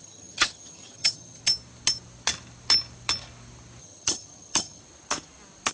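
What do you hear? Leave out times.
Metal tent pegs being hammered in.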